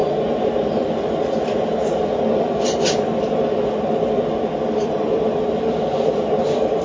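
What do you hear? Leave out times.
Steady, even noise of a forge running while steel heats, with a few light metal clinks of tongs and tools.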